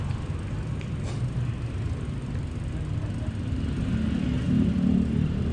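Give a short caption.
Small motorcycle engine running steadily beneath the rider, with road noise.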